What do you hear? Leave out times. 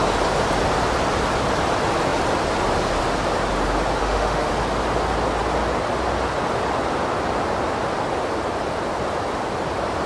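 A steady rushing noise that slowly gets a little quieter.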